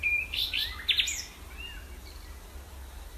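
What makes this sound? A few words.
songbird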